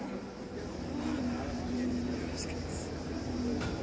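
A low, steady drone from the band's stage rig: a deep hum comes in under a second in and a held pitched note sits above it, over the noise of the crowd.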